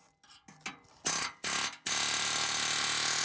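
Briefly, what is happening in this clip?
Pneumatic air hammer with a chisel bit hammering on a rusted, seized exhaust pipe joint at the muffler to break it loose. It runs in bursts.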